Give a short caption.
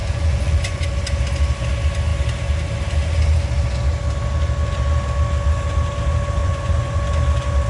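Buick 455 V8 idling, with a steady high-pitched whine over it from its three-day-new 140-amp one-wire alternator, a noise the owner likens to chickens.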